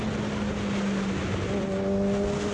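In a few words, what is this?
motorcycle engine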